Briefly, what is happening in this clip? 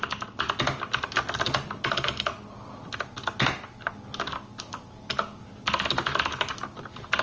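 Mechanical keyboard typing.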